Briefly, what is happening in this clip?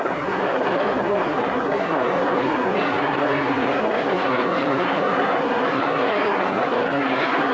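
Westland Sea King HAR3 search-and-rescue helicopter flying past.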